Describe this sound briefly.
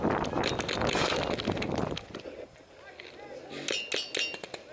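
A paintball player running across a dirt field.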